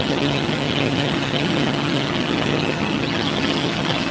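Steady bubbling and trickling of aquarium water from air-driven sponge filters and airlines in the fish tanks, full of small bubble pops, over a low steady hum.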